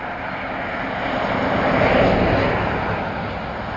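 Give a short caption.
A car passing on the road nearby.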